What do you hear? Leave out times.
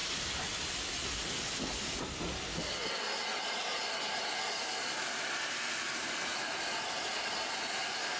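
Low rumble and hiss of a moving train heard from an open carriage window.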